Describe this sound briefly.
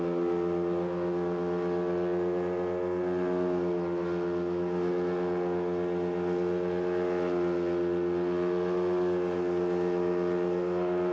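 Ducted-fan VTOL flying platform's engines running steadily at hover power: a loud, constant drone whose pitch barely changes.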